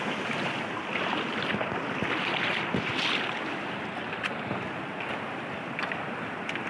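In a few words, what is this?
stream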